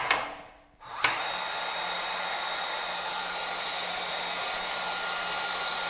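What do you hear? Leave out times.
Electric tapping arm's motor running at low speed as it screws M10 self-tapping thread inserts into an aluminium plate, stopping and starting several times.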